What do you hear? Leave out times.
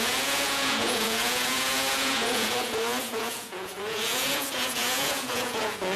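Mazda rotary engines in drift cars revving hard, the engine note rising and falling repeatedly. Tyres squeal under it as the cars drift.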